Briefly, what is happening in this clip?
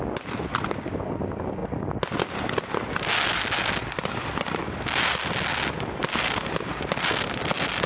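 Fireworks display.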